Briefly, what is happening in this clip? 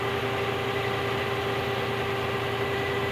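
Motor grader's diesel engine idling steadily: an even low hum with a constant tone held above it.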